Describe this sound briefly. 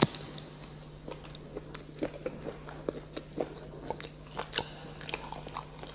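Close-miked mukbang eating and mouth sounds.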